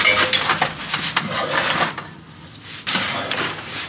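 Scattered metal clinks, scrapes and rattles of a floor jack and its chain being handled and set up under a manual transmission.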